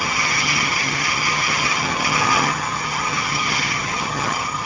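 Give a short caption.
Motocross dirt bike engine running hard at high revs through a lap of a dirt track, its loudness rising and falling with the throttle.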